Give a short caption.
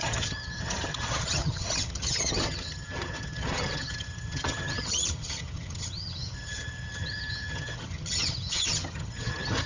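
Traxxas TRX-4 Sport RC rock crawler creeping over rocks. Its electric drive gives a high, steady whine in short spurts as the throttle is worked, among repeated clicks, scrapes and crunches of tyres and chassis on rock and dry leaves.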